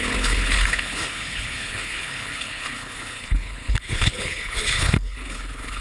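Dirt bike engine running with wind rushing over the microphone while riding a dirt trail. About three seconds in comes a cluster of heavy thumps and knocks, lasting nearly two seconds, as the camera is jolted.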